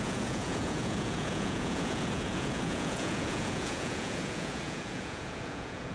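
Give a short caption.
Shinkansen bullet train passing at high speed.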